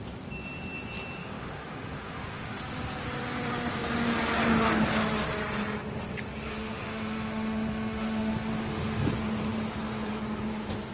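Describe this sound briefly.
Highway traffic: steady road noise.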